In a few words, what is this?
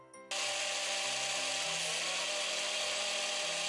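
blender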